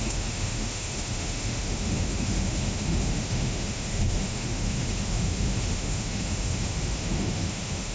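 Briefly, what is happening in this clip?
Steady heavy rain falling, with a continuous low rumble of thunder underneath.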